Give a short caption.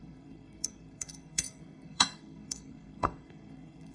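Two metal forks clinking and scraping against a ceramic bowl while shredding cooked chicken breast.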